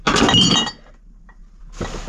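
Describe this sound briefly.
Dishes and pots knocking and clinking as they are handled: a string of separate knocks and clinks.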